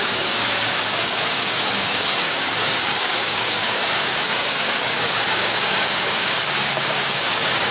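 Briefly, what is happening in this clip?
Heavy rain pouring steadily onto a paved street, an even, unbroken downpour.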